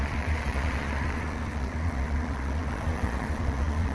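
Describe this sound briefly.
Street traffic.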